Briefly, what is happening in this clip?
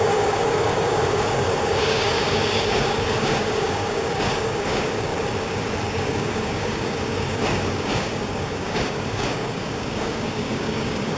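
Passenger coaches of an electric-hauled train rolling away along the platform, wheels clicking over rail joints as the rolling noise slowly fades.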